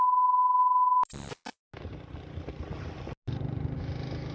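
A loud, steady test-pattern beep, one held pitch, cutting off sharply about a second in, then a brief glitchy crackle. After that comes a steady low rumble of wind and traffic noise from riding along a street, with a short dropout a little past halfway.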